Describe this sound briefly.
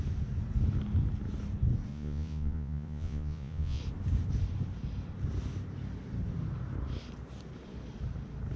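Wind buffeting the microphone: a gusty low rumble that swells and eases, with a few faint clicks.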